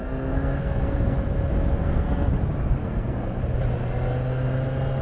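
Motorcycle engine running under way at a steady road speed, its note easing slightly, with wind rush over the helmet-mounted camera.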